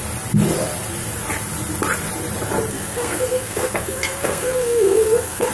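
A metal spoon stirs grated carrot halwa in a metal cooking pot, scraping the pot with several sharp clinks and knocks over a steady hiss. A faint wavering voice-like tone comes and goes in the background.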